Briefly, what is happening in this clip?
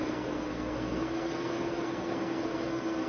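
Construction machinery: a reversing alarm beeps in short, evenly spaced tones.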